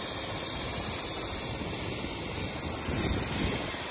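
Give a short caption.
Light turbine helicopter running on the ground at close range.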